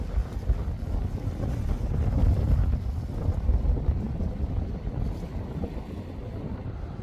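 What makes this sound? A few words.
motorboat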